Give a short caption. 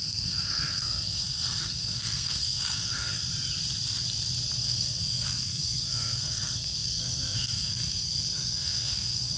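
Insects trilling in one steady high-pitched drone, with scattered light clicks and rustles.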